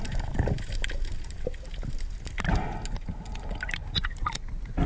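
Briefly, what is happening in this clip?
Water gurgling and sloshing around a spearfisherman's underwater camera as he swims, in irregular surges and swishes.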